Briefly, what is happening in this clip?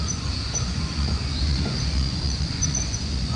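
Outdoor ambience of insects.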